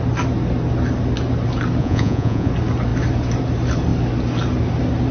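Close-up chewing and biting of battered fried food and fries: a string of short, crisp clicks at irregular intervals. A steady low hum runs underneath.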